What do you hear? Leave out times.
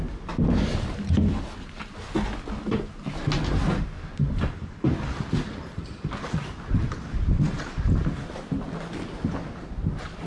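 Footsteps at a walking pace on a hard floor, with knocks and rattles from carried gear and indistinct voices.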